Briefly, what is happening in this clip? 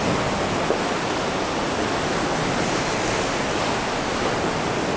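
Sea surf: waves surging and breaking against rocks in a continuous rushing wash.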